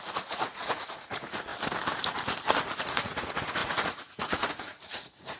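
Folded paper slips rattling and rustling inside a bag being shaken hard, a rapid run of crackles that thins out after about four seconds.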